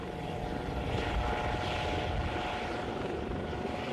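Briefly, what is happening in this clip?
Eurocopter AS365 N3 Dauphin twin-turbine helicopter flying overhead.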